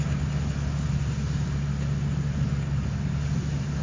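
A homemade rice combine harvester's engine running steadily under load while the machine cuts and threshes rice, a constant low hum with no change in pitch.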